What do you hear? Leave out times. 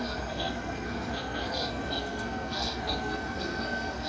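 Electric freight locomotive running at a steady speed, heard from inside the driver's cab: continuous running noise with a constant high whine that holds one pitch, and scattered short high clicks and squeaks from the wheels and track.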